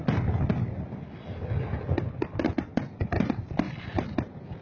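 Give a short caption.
Aerial fireworks display.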